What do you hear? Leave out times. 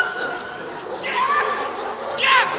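German Shepherd barking at a protection helper, a hold-and-bark in a bite-work exercise.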